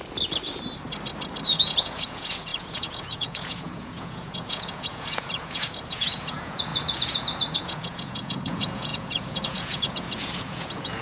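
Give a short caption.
Small birds chirping.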